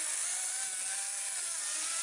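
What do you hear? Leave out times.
Ryobi 14-inch 40-volt brushless battery chainsaw cutting through a spruce log. Its motor whine sags in pitch as the chain bites and picks back up again and again.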